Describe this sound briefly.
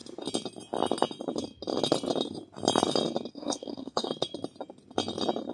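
Metal dome-shaped object spun by hand on rough concrete, clinking and rattling against the surface.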